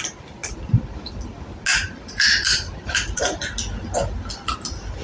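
Seeds being cracked open between the teeth: a few sharp cracks and small clicks, the loudest about two seconds in.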